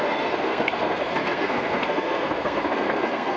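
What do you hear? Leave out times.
Metre-gauge steam train hauled by a 1923 Mallet locomotive approaching and running past close by: the running noise of the train builds up, and the coaches' wheels rattle over the rails as they pass.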